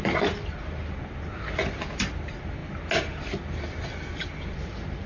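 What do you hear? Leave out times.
Scattered sharp clicks and knocks from handling a glass juice bottle and its plastic screw cap as it is capped, and from a wine glass being picked up.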